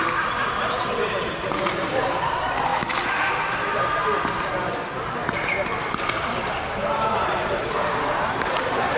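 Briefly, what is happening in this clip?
Indistinct chatter of many voices in a large hall, with scattered sharp pops of pickleball paddles hitting balls and balls bouncing on hard courts.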